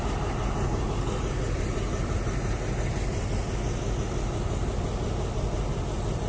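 Steady low rumble of a standing diesel-hauled passenger train, its locomotive idling.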